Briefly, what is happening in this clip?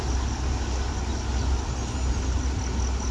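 Outdoor ambience: a steady low rumble of wind on the microphone, with insects chirping faintly.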